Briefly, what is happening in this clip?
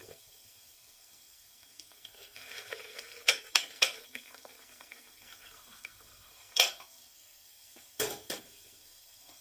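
Kitchen utensils being handled: an aluminium pot, a plastic strainer and a plastic jug knock and clink several times.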